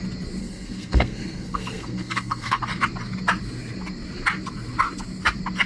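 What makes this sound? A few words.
carving knife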